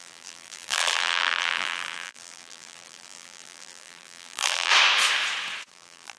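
Baseball bat hitting pitched balls: two sharp cracks about three and a half seconds apart. Each one rings on in the echo of a large indoor training hall.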